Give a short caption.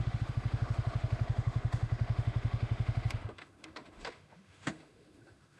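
Yamaha R15 V3's single-cylinder 155 cc engine running at low revs with an even, rapid pulsing beat as the bike rolls to a stop.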